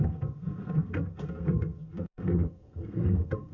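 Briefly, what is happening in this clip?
Sewer inspection camera's push cable being fed by hand into the drain line.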